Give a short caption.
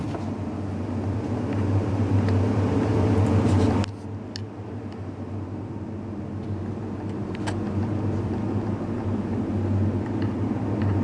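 Steady low mechanical hum.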